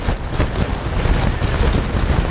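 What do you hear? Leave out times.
Rain falling, first as a steady hiss.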